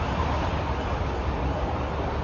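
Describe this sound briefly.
Airbus A380 touching down and rolling out: steady jet engine noise with a low rumble.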